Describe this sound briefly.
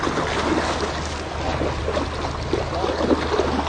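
A hooked siakap (barramundi) thrashing and splashing at the surface close to the bank, in spells.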